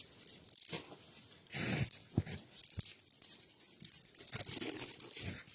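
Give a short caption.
Freshly lit kindling fire of thin twigs and split sticks crackling and popping irregularly as it catches, over a steady hiss.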